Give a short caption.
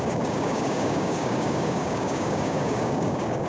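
Cyclone-force wind blowing hard across the microphone, a loud, steady rushing noise, mixed with choppy storm-surge water churning along the bank.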